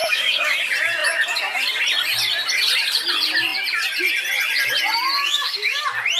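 Caged white-rumped shamas (murai batu) and other songbirds singing over one another: a dense, unbroken tangle of rapid whistles, chirps and trills.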